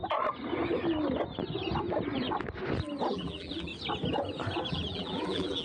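Hens clucking among a dense chorus of high, quick chick peeps inside a wooden coop. A few sharp knocks come from the plywood hatch being handled, the loudest about three seconds in.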